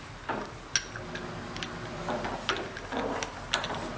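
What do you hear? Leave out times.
Scattered light clicks and knocks of metal parts being handled on a steering rack clamped in a bench vise.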